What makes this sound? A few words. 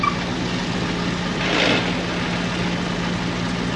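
backup alarm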